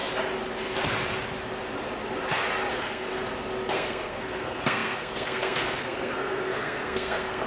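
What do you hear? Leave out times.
Automated palletizing line running, with a steady machine hum and a constant tone.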